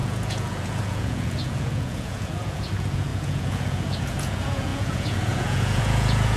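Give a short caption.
Machete blade striking a green coconut on a wooden stump: a string of sharp, irregular knocks.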